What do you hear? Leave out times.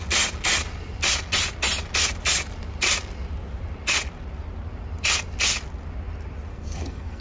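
Aerosol can of satin varnish spraying in many short, quick bursts.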